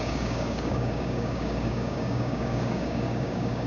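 Steady low machine hum with an even hiss over it, from workshop pressing equipment.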